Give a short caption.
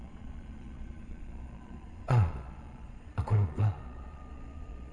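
Horror sound-design ambience.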